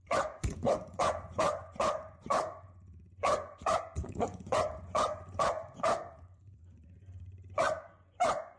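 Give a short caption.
A spring door stopper twanging with a ringing boing each time a dog flicks it, in quick runs of several flicks with pauses between.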